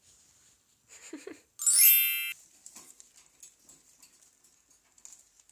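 A parrot gives one loud, flat-pitched screech lasting under a second, about one and a half seconds in, which cuts off sharply. A shorter, lower call comes just before it.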